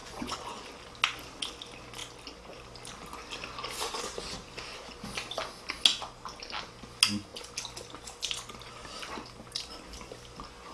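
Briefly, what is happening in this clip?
People eating: wet chewing and mouth sounds, with many short clicks of chopsticks against bowls and plates.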